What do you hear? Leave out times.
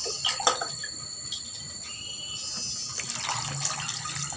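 Rainwater poured from a plastic dipper into a plastic bucket of chopped organic fertilizer mix, splashing in several separate pours, one scoop after another, as the bucket fills.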